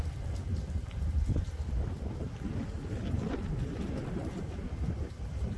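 Wind buffeting the microphone outdoors, an uneven low rumble with no clear rhythm.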